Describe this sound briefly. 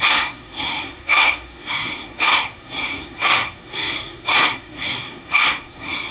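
A woman's quick, forceful breathing through the nose in bhastrika (bellows breath) yoga practice.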